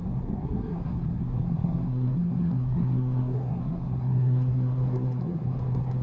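Beechcraft King Air F90's twin Pratt & Whitney PT6A turboprops and propellers at takeoff power during the takeoff roll, heard inside the cockpit: a loud, steady propeller drone with several held low tones.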